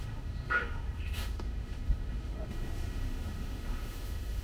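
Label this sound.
vehicle horn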